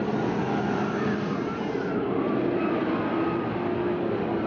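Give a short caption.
Green Lantern, a Bolliger & Mabillard stand-up steel roller coaster, with its train rumbling along the track through loops and curves.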